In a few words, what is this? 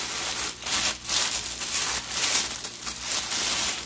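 plastic bag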